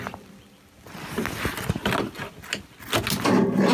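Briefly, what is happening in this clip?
Husqvarna ride-on mower's Kawasaki engine being turned over by its electric starter in three slow, wavering bursts without firing.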